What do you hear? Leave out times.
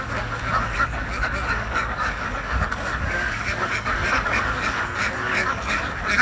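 A large flock of domestic ducks quacking continuously in a dense, overlapping chorus.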